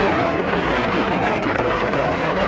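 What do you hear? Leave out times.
Strong, steady wind of a ground blizzard buffeting the microphone with a continuous rushing noise.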